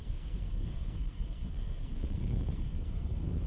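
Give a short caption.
Wind buffeting the microphone of a motorcycle at a steady cruise, with the bike's engine and tyre noise running underneath as a low, even rumble.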